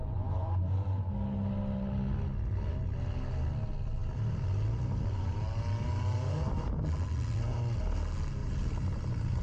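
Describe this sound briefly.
Compact demolition derby car's engine running loud and being revved up and down repeatedly, heard from inside the stripped cockpit, with a couple of brief lulls.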